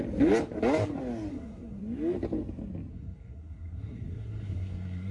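Lamborghini Aventador's V12 revved in a quick series of blips that rise and fall sharply in pitch, then dropping back to a steady idle about three and a half seconds in.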